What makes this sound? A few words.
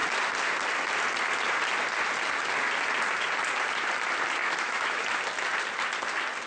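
applause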